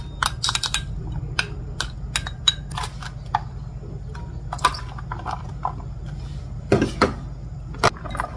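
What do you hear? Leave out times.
Kitchen food-prep handling.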